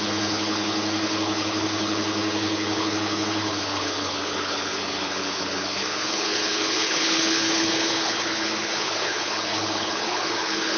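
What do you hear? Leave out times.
Hoover Turbopower 3 U2880 upright vacuum cleaner switched on.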